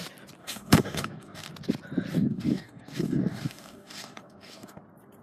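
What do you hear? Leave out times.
Footsteps on grass and handling rustle of a handheld phone.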